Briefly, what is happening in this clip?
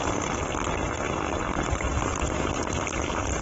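Running water trickling and splashing steadily: a soft, even rush with a fine crackle.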